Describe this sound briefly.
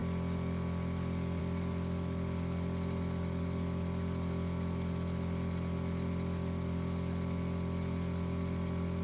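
Small outboard motor on a Sportspal canoe running steadily at constant speed while under way.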